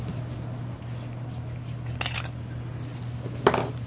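Two short rustles of paper being handled, a hand touching a notebook page, the second near the end sharper and louder, over a steady low hum.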